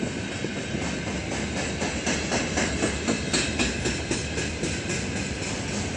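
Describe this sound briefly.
Freight train of open gondola wagons rolling past.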